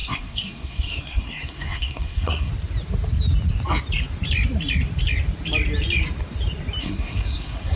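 Many small birds chirping in quick short calls, over a steady low rumble.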